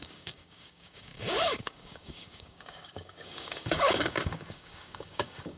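Plastic interior trim cover being handled: a short scrape about a second in, then a cluster of clicks and scraping a little past the middle.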